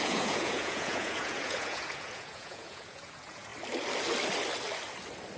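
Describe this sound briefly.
Sea waves washing onto a beach.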